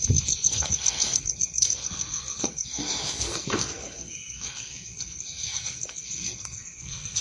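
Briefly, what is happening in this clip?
A cricket chirping steadily in a rapid, high-pitched pulse.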